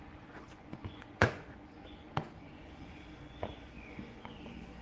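A few sharp knocks and taps of a small plastic fork on a high-chair tray, the loudest about one and a half seconds in.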